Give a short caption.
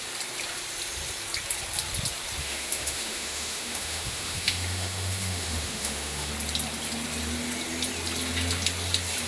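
Water sprayed from a garden hose falling like rain through a wire-mesh aviary: a steady hiss with many small drops pattering on the perches and the bird, over a low rumble that comes and goes.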